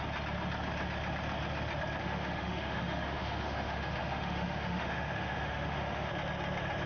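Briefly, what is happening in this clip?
Crawler bulldozer's diesel engine running steadily as the dozer drives across a field of dry grass.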